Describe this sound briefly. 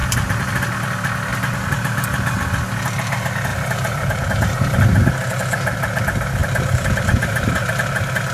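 Two-stroke paramotor engine idling steadily.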